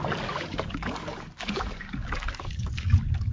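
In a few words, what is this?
paddling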